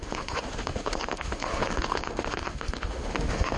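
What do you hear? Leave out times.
Enduro mountain bike descending a rough, rocky dirt trail: the tyres crunch over stones and roots while the chain and frame rattle in a dense, irregular stream of clicks and knocks.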